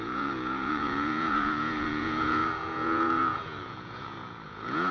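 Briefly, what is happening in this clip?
Motocross bike engine revving hard in repeated rising sweeps as it climbs through the gears.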